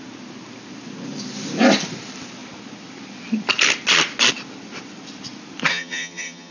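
Dogs squabbling: a short low grumble about one and a half seconds in, then three sharp barks in quick succession near the middle, with a few fainter ones later.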